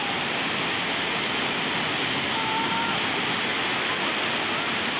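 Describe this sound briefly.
Small sea waves breaking and washing up a sandy shore.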